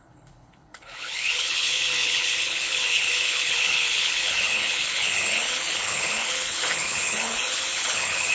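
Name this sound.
pole saw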